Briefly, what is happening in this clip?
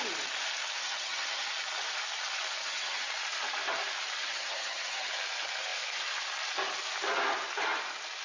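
Shredded cabbage and Chinese cabbage sizzling steadily in a hot pan as they are stir-fried with a wooden spatula.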